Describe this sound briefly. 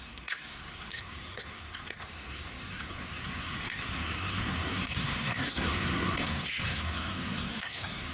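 A steel spoon mixing cooked lemon rice in a stainless steel pot.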